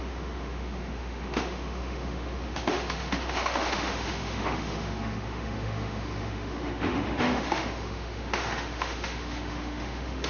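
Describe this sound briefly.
Komatsu PC78US excavator's diesel engine running steadily while its arm pulls at a tree.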